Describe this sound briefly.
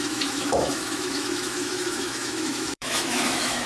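Water running steadily, like a tap into a sink.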